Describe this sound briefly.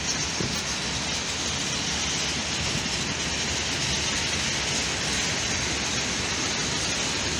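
Long freight train of open coal wagons rolling past, with a steady rumble and rattle of wagon wheels running over the rails.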